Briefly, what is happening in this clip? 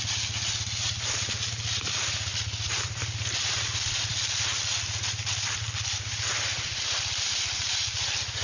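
Footsteps crunching and rustling through dry fallen leaves, over a steady low rumble.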